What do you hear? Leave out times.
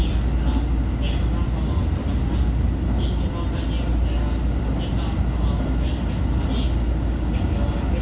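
JR Central 313 series electric train running along the track, heard from the cab: a steady rumble of wheels on rail.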